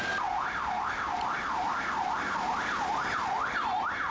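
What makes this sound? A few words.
siren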